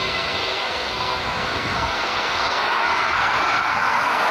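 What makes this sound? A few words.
aircraft engine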